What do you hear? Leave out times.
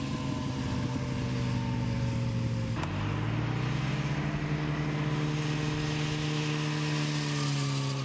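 Yamaha inline-four motorcycle with an Akrapovic slip-on exhaust accelerating.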